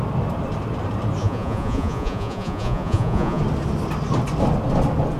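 Tram running along street track, heard from inside the passenger cabin: a steady low rumble of wheels on rails and running gear, with faint scattered clicks and a brief higher squeak near the end.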